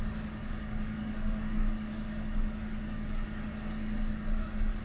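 MAN expedition truck's diesel engine pulling steadily in a low gear, heard from inside the cab: a constant-pitched hum over a heavy low rumble.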